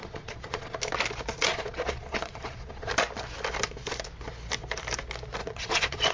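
A cardboard retail box being opened by hand: the flap and packaging crinkling and rustling, with irregular sharp clicks, the loudest about two and a half seconds in.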